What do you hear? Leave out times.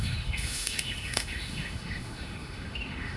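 Foal whinnying: short, high, quavering calls, about five of them spread out.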